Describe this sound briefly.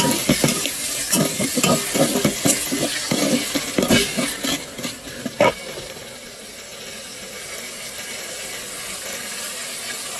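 A spoon stirring food in a cooking pot.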